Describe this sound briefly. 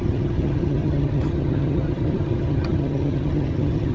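Airliner cabin noise during the descent: a steady low rumble of engines and airflow, with a few faint steady tones above it.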